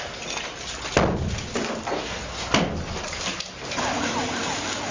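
Sledgehammer blows on a concrete-block wall: two loud, sharp strikes about a second and a half apart. From about four seconds in, a busier demolition din takes over, with people's voices in the background.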